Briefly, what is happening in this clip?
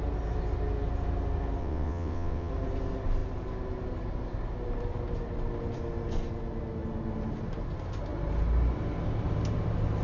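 Alexander ALX400 DAF DB250 double-decker bus under way, its engine and drivetrain heard from the lower deck as a low rumble with a whine.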